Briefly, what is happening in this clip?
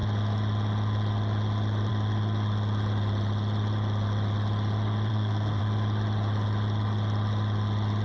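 Oliver farm tractor's engine running steadily under load, pulling a plow through grass sod, with a strong steady low hum.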